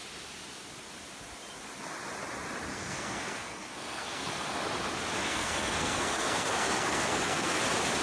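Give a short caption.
Ocean surf breaking and washing up a sandy beach.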